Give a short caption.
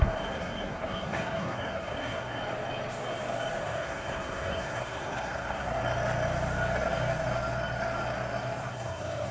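Metal lathe running while a boring bar cuts inside the hub of a cast idler pulley, re-boring the bearing seat: a steady machine hum with a hissing cutting noise on top.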